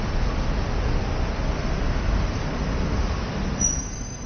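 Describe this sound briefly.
City street traffic.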